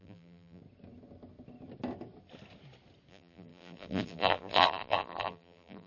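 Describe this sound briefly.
Knocking and clattering as a walleye is netted and brought into an aluminium boat.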